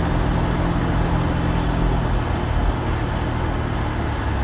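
Mercedes-AMG CLA 45 Shooting Brake's turbocharged four-cylinder engine running at steady revs while driving, its even drone mixed with road and wind noise.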